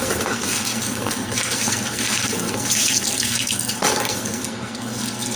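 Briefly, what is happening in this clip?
Tap water running and splashing in a kitchen sink, with scattered sharp clinks and knocks.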